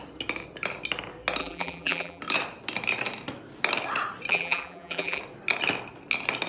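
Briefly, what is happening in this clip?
Glass marble rolling and dropping through a wooden-plank marble run, clicking and clinking against the wooden troughs in a quick, uneven series of knocks.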